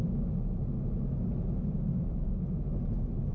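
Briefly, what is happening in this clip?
Steady low rumble of a car driving on asphalt, its tyre and engine noise heard from inside the cabin.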